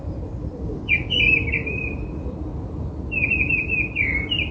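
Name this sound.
bird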